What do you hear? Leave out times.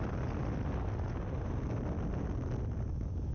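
Kawasaki Ninja 400 parallel-twin engine with an aftermarket full exhaust, ridden hard under heavy wind rush.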